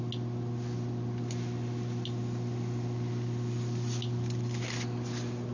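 Geiger counter chirping on single counts, three short high clicks about two seconds apart, the slow rate of background radiation, over a steady low electrical hum. A brief rustle about four and a half seconds in as the foil-wrapped lead shield is lifted away.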